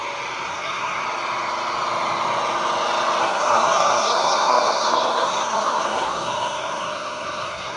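00 gauge model train running past: a model diesel locomotive's engine sound over the running noise of the train, steady, growing louder to about halfway and then fading.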